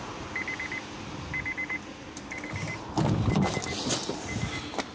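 A car's door-open/key-in-ignition warning chime: a short burst of rapid high beeps repeating about once a second. About three seconds in there are two loud clunks of a car door being opened.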